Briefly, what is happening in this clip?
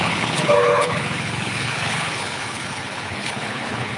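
Passing road traffic, a steady rush of noise that swells and fades as vehicles go by.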